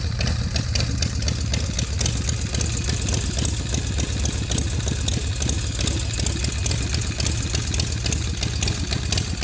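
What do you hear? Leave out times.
The V-twin engine of a 2013 Bourget Fat Daddy chopper idling steadily with an even, low exhaust beat.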